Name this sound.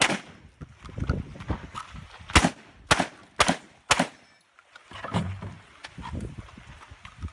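gunshot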